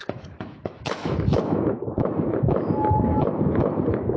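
A rapid string of pistol shots, several a second, sharp cracks with echo filling the gaps between them.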